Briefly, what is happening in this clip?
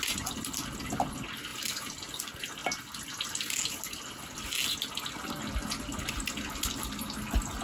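Pots simmering and hissing over a crackling wood fire in a mud stove.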